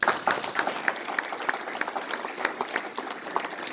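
An audience applauding: the clapping breaks out just after the start and keeps up steadily.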